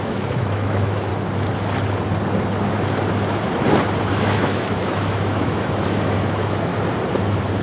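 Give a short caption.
Surf and powerboat wakes washing, with wind on the microphone and the steady low drone of passing powerboat engines; a few brief knocks stand out.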